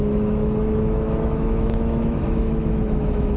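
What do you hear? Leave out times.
Toyota GR86's 2.4-litre flat-four engine pulling hard on a race track, heard from inside the cabin, its pitch rising and falling gently through the lap.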